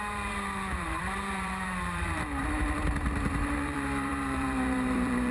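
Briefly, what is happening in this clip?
1999 Yamaha R6's inline-four engine revving hard on track, its note rising and falling in long sweeps through the corners and straights, with several sharp breaks in pitch at gear changes.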